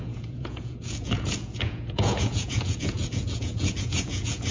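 Rubber brayer rolled back and forth through printing ink over a paper stencil, a quick run of rubbing strokes, with one sharp knock about two seconds in.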